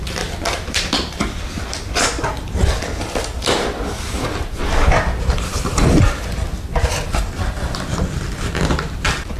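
A cardboard shipping box being opened and rummaged by hand: scattered scrapes, taps and rustles of cardboard flaps and packing, with a dull knock about two-thirds of the way through.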